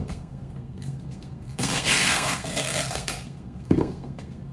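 Snap-on lid of a plastic cotton candy tub being pulled off, with loud crackling of the plastic for about a second and a half. A click near the start and a sharp knock near the end.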